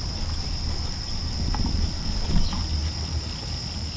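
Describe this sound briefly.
Evening field ambience: a steady high insect drone over a low wind rumble.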